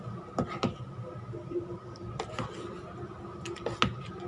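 Metal spoon clicking and scraping against a stainless steel bowl of beaten egg as a piece of meat is turned in it: half a dozen short, sharp clicks spread out, over a faint steady hum.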